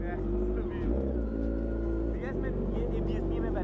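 Sport motorcycle engine running steadily at low revs as the bike rolls slowly away.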